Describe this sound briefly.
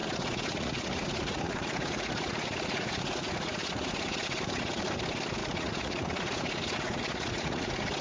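Class 26 diesel locomotive's Sulzer 6LDA28 six-cylinder engine working hard under power, heard from an open window of the coach behind it, a loud, steady thrash.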